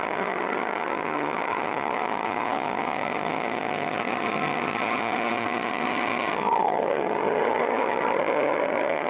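Clausing Boravia SUS63H2000 engine lathe running, its headstock gearing giving a steady whine of many tones. About two-thirds in the sound changes suddenly: the whine drops quickly in pitch, then climbs slowly as the spindle changes speed and runs back up.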